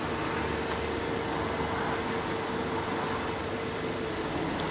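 Power-operated convertible soft-top mechanism running with a steady whine as the fabric roof folds down into the boot, over the car's idling engine.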